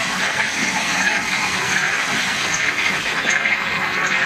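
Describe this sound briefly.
Automatic welded wire mesh machine running: a steady mechanical hiss and clatter.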